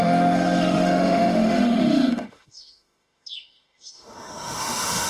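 Crocodile calling: one long pitched growl of about two and a half seconds, then a few short bird chirps and a breathy hiss that swells and fades about four seconds in.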